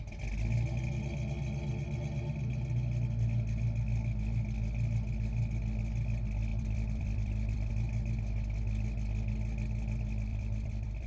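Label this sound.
engine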